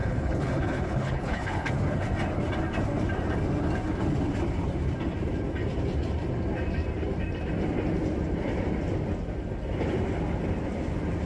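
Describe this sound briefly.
Vintage farm machinery running with a loud, steady, rattling din.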